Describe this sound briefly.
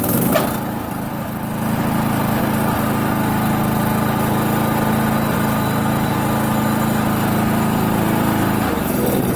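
Small vertical-shaft gasoline lawn-mower engine on a homemade pitching machine starting.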